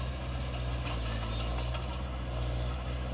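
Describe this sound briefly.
Komatsu D20P bulldozer's diesel engine running steadily under work.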